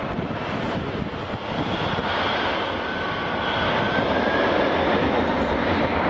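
The three turbofan engines of a McDonnell Douglas MD-11F freighter running up loud for takeoff, growing steadily louder, with a high whine that rises slightly in pitch in the middle.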